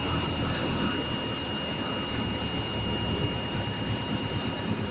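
Bus engine running as the bus moves slowly across a gravel lot: a low, even rumble with a steady high-pitched whine over it, and the whine cuts off sharply near the end.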